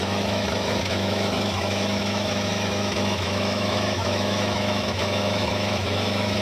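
Tractor diesel engines running hard under heavy load in a tractor tug-of-war, at a steady, even pitch.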